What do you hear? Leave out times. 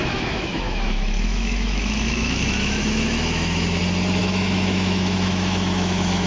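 Bulldozer's diesel engine working under load in two cycles.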